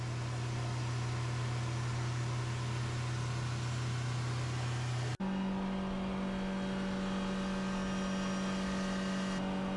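Boat engine running steadily under way, heard from inside the cabin: a constant hum that, after a short break about halfway through, carries on at a higher steady pitch.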